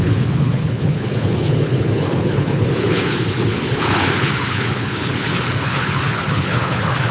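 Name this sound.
jet airliner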